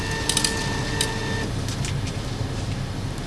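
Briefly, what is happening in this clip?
Convenience-store ambience: a steady low hum with clicks and rustles of goods being handled.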